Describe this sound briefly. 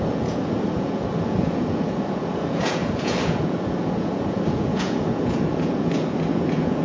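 Steady roar of hot-shop furnaces and ventilation. Scattered sharp clicks and taps of steel glassworking tools and the blowpipe against the glass and the bench.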